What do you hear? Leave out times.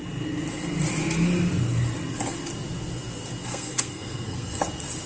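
Chef's knife cutting raw chicken breast on a wooden cutting board.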